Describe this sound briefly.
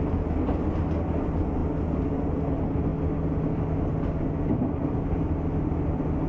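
Running sound inside a JR West 201-series chopper-controlled electric motor car: steady rumble of wheels on rail under a constant motor hum.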